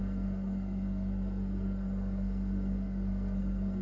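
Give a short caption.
A steady low hum.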